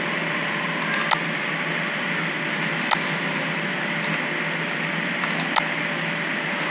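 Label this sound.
computer mouse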